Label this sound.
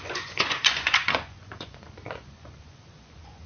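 paper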